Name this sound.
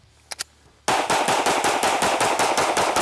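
pistol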